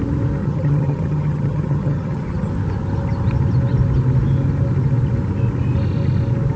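Steady low outdoor rumble with a hum in it, swelling slightly about halfway through, and a few faint high chirps.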